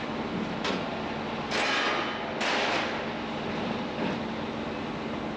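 Construction-site machinery running with a steady low hum, broken by a sharp click about a second in and two short, harsh rushes of noise about a second apart, near two and three seconds in.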